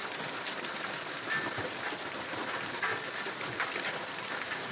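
Golf-ball-sized hail and heavy rain pelting down: a dense, steady clatter with many separate sharp impacts, the hailstones splashing into an above-ground pool.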